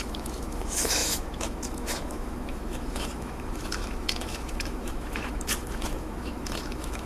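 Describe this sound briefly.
Close-up chewing and crunching of food, with many short sharp crunches scattered throughout: crispy fried danggit (dried rabbitfish) eaten with rice.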